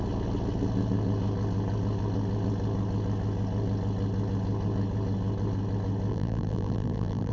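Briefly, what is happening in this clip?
Cold start of a 1998 Dodge Durango's custom-built 5.9-litre V8, heard at the exhaust.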